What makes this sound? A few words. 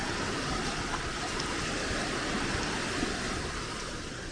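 waves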